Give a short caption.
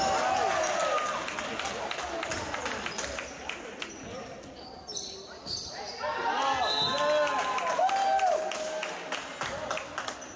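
Basketball dribbled on a hardwood gym floor during a game, the bounces echoing in a large gym.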